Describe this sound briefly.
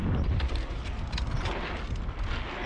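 Wind buffeting the camera microphone over the rolling rumble of bicycle tyres on asphalt, with small rattling clicks from the bike.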